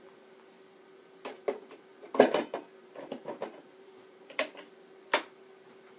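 Hard plastic knocks and clicks as the upper cooking tray of a Tefal ActiFry 2in1 air fryer is set into the bowl and its front handle is clipped on. A quick cluster of clunks comes a little past the middle, and two single sharp clicks follow.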